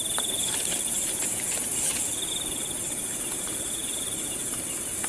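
Night insect chorus: a steady high-pitched hiss of insects with a fast pulsing trill at one pitch that breaks off about one and a half seconds in and resumes. A few faint clicks sound over it.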